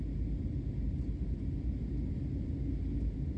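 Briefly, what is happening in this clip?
Steady low rumble of an airliner's jet engines and rushing air, heard from inside the passenger cabin in flight.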